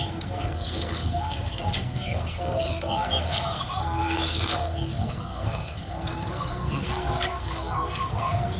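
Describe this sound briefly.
Chickens clucking and small birds chirping, with occasional faint clicks.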